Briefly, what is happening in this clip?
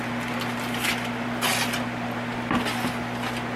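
Plastic-bag glove rustling and flour breading being packed onto chicken wings over a steady low hum.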